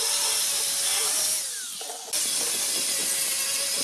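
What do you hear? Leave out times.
Angle grinder fitted with a sanding disc, running and sanding end-grain softwood blocks with a steady whine and a hiss from the disc on the wood.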